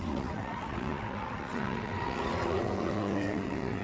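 Engines of several race pickup trucks running hard around a paved oval. The sound is loud and continuous, and the engine notes slide down in pitch as the trucks pass by.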